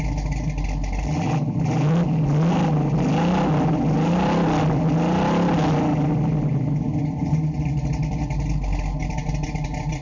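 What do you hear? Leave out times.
1968 Pontiac Firebird's freshly built 400 V8, with a lopey cam and Doug's headers, heard at the exhaust from beneath the car.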